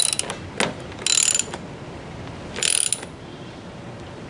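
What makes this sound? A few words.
ratchet wrench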